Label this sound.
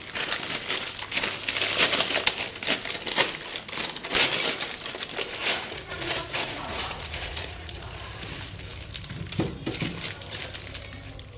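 noodle packet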